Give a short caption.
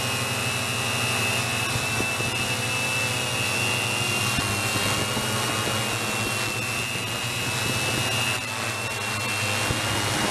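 Camera drone's motors and propellers whining steadily in a hover, heard from the drone's own onboard microphone.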